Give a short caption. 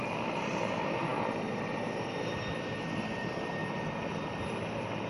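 Large Indian Air Force helicopter's rotors and turbine engines running steadily as it comes in and settles on the helipad.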